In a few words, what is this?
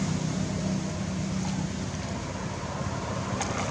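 vehicle engine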